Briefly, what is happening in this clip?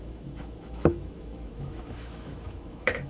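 Zojirushi 2.2 L electric water boiler with the water inside rumbling and bubbling.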